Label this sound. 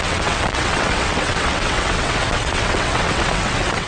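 static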